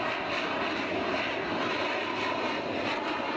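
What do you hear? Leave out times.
Jet aircraft flying low past at speed: loud, continuous jet noise.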